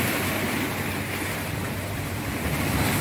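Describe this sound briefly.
Sea surf washing against a breakwater of concrete tetrapods, with wind buffeting the microphone.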